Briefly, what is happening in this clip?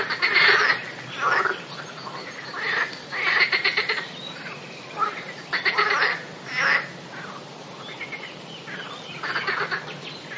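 Swamp ambience: a dense chorus of frogs croaking, many short calls overlapping one another and coming in bouts with brief lulls between.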